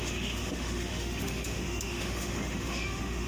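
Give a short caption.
Steady low drone of a cruise boat's engine running, with faint voices in the background.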